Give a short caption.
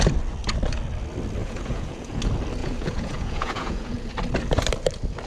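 Mountain bike riding over sandstone slickrock: a steady low rumble from the tyres rolling on rock, with frequent sharp clicks and knocks as the bike rattles over bumps and ledges.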